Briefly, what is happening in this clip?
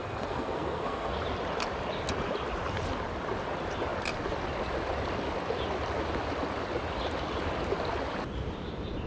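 Small stream running, a steady rushing of water.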